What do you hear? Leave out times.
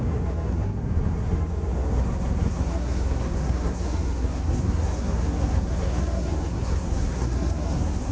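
River cruise boat under way: its engine running steadily under wind buffeting the microphone and water rushing past.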